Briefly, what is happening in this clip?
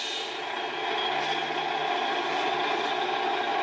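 DAF XF heavy-haulage lorry running at low speed with road traffic, heard as playback through small laptop speakers.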